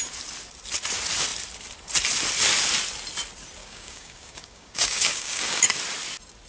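Fallen leaf litter rustling in several bursts as it is scraped and pushed aside with a large knife blade, with a few sharp clicks.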